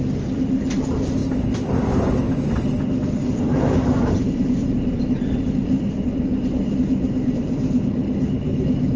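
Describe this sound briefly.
A passenger train running at speed, heard from inside the carriage: a steady rumble of wheels on rail under a low steady hum.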